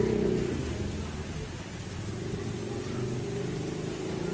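Heavy rain pouring down, a steady dense rush of noise.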